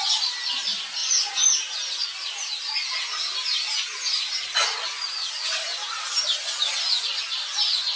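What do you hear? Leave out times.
Many small birds chirping continuously in the background, a dense chatter of short, quick, high calls.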